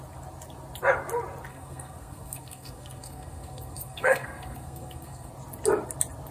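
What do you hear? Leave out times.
A cat eating wet food off a plate.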